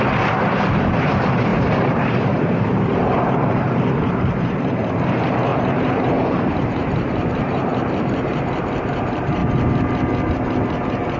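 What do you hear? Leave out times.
A Douglas DC-3/C-47's twin radial piston engines run loud as the aircraft rolls along the runway, slowly fading as it moves off.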